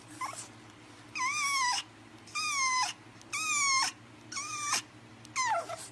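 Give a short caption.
Pomeranian whining in a series of about eight short, high-pitched cries that arch and fall in pitch.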